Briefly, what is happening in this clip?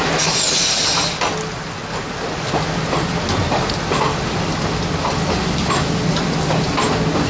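Passenger train running along the rails, with a steady wet hiss, scattered sharp clicks and knocks, and a low steady hum.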